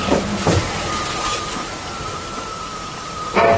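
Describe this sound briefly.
KONE MonoSpace traction elevator ride.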